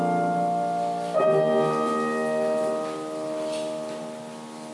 Nida, Lithuania - Lutheran Church Interior
Recordist: Anita Černá
Description: Interior of the brick Lutheran Church. Piano playing and people inside the church. Recorded with ZOOM H2N Handy Recorder.